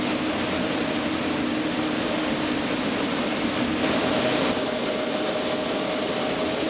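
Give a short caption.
Concrete truck mixer and concrete pump running, a steady mechanical drone with a constant hum, as the mixer discharges concrete into the pump's hopper.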